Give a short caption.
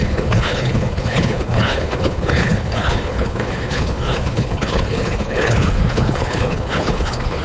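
Mongoose Amplifier II full-suspension mountain bike ridden along a dirt forest trail: a steady low rumble of tyres and wind on the camera mic.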